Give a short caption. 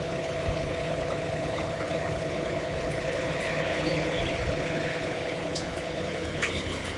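A steady mechanical hum, with a few short high-pitched chirps and occasional sharp clicks.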